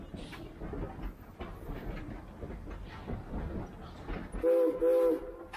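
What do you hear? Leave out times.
Steam locomotive running along the track.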